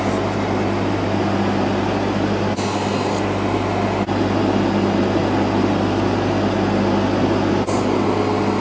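Bench polishing motor running steadily with a low mains hum and whir, a felt polishing wheel spinning as a watch case is worked against it.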